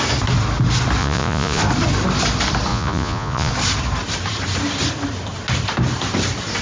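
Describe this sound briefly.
Wooden rolling pin rolling out dough on a floured metal tabletop: a steady rubbing and scraping.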